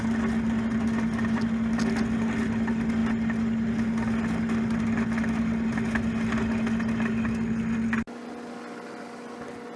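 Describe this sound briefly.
Horizontal metal-cutting bandsaw running with its blade sawing through a thick 7075 aluminum bar, a steady machine noise.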